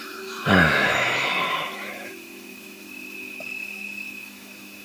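Steady night chorus of low droning calls with a continuous high insect trill; about a second in, a short falling cry or groan rises above it and fades out over about a second.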